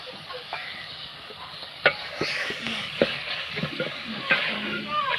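A metal spatula stirring and scraping guar beans and onions frying in a metal pot, with a sizzling hiss. From about two seconds in, the spatula knocks and clicks irregularly against the pot.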